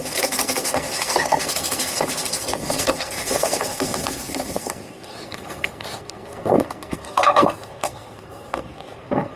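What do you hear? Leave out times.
Stiff-bristled brush scrubbing a wet plastic Nissan hubcap: a dense, scratchy rasp full of small clicks.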